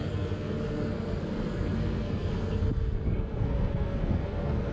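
A steady engine or motor drone with several held low tones.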